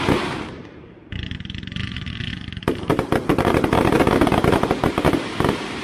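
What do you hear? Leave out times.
Aerial firework shells bursting.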